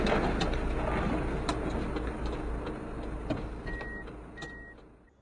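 Tail end of an SUV rollover crash: the overturned vehicle scraping and clattering to a stop among scattered debris, with a few sharp knocks as the noise dies away. Two short high beeps sound about three and a half and four and a half seconds in, then the sound cuts off suddenly.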